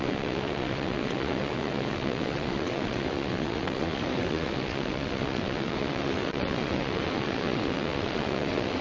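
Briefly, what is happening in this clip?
Steady, even rush of a river running fast over rocks.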